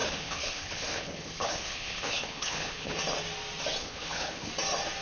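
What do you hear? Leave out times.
Green mango pieces sizzling in hot oil in a metal kadai while a metal spatula stirs and turns them.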